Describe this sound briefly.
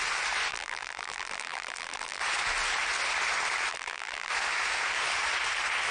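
Audience applauding steadily.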